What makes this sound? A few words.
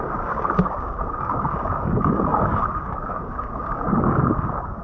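kayak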